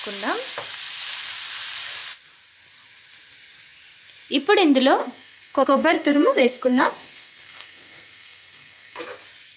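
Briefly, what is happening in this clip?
Food frying in hot oil in a frying pan, a steady sizzling hiss.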